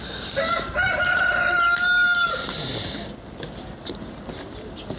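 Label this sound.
rooster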